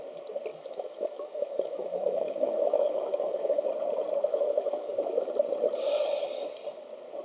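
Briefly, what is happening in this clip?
A scuba diver breathing through a regulator underwater.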